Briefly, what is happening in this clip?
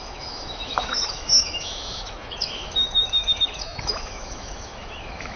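River ambience with birds singing, broken by short water splashes and sloshing, some of it near the microphone.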